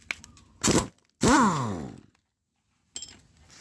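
A person's voice: a short vocal sound about a second in, then a loud groan that falls steadily in pitch and cuts off suddenly. A faint click comes near the start.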